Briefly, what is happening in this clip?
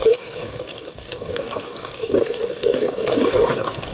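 Underwater sound picked up by a camera below the surface: a continuous wash of moving water and bubbling.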